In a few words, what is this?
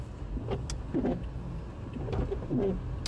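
windshield wiper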